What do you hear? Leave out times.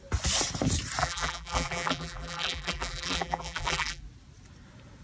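Sticker sheets and paper being handled.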